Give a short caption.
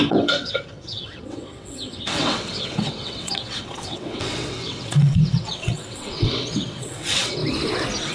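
Raw beef ribs being handled and laid into a metal Afghan cauldron: soft handling noise with scattered sharp clicks and knocks of meat and bone against the pot. Birds chirp faintly in the background.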